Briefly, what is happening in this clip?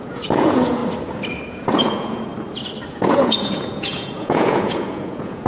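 Tennis ball struck back and forth in a long rally on an indoor hard court.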